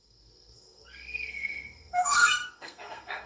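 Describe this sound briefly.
African grey parrot vocalizing in mimicry.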